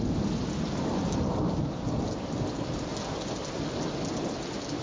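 Thunder rumbling over heavy rain, the rumble strongest in the first two seconds and then easing into a steady downpour hiss.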